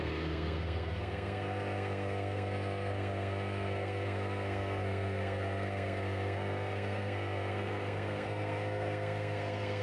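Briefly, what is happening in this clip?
Small outboard motor on a boat running steadily under way.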